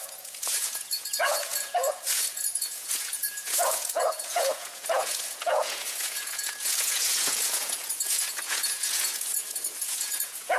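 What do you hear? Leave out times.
Beagle barking in short, repeated yelps, in irregular bunches, while trailing a rabbit's scent.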